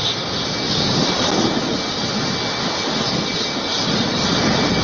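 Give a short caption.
Antonov An-124 cargo jet's turbofan engines running on the ground: a steady jet roar with a thin high-pitched turbine whine.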